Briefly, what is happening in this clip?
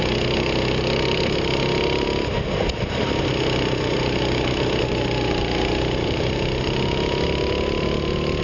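Racing kart engine heard from on board the kart at race pace, running continuously at high revs. Its pitch rises and falls gradually as the kart speeds up along the straights and slows for corners.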